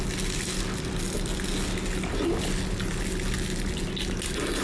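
Wet mouth sounds of eating a whole cooked octopus in chili sauce: soft slurping and squishing as it is bitten and sucked, with a louder wet smack about two seconds in and another near the end, over a steady low hum.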